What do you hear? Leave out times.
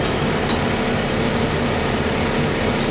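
Soup simmering in a steel pot on an electric cooktop over the cooktop's steady fan hum, with a few faint ticks.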